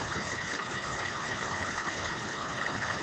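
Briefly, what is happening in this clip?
Steady rushing noise of water at the canal's edge.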